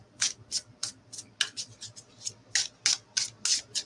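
Oracle cards being shuffled by hand: a run of short swishes of card against card, about three a second.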